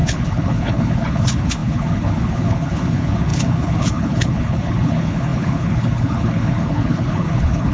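Steady low outdoor background rumble, with about seven short, sharp clicks scattered through the first half, some in quick pairs.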